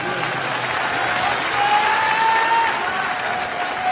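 Large arena crowd applauding steadily.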